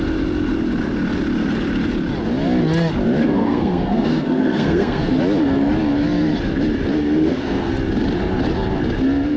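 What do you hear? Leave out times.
Dirt bike engine being ridden hard over rough trail, its revs rising and falling again and again as the throttle is worked.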